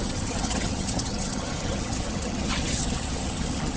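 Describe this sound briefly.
Steady frying sizzle from a street-stall griddle cooking green onion cakes, over a low steady hum, with a few faint ticks.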